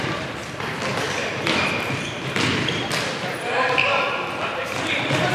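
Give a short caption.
Futsal players' shouts and calls in a large sports hall, with the ball being kicked and bouncing on the wooden floor at intervals.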